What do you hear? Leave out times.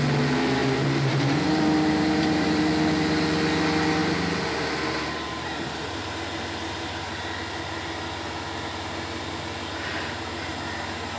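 Tormach PCNC 1100 CNC mill cutting a UHMW polyethylene disc, with a shop vacuum running hard at the cutter to pull away the chips.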